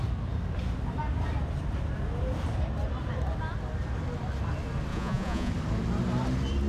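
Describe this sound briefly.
Busy street noise of traffic and motorbikes, with people talking.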